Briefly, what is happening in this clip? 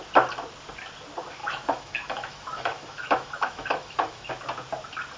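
A thin stick stirring hydroponic nutrient solution in a plastic bucket.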